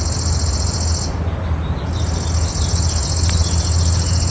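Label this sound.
insect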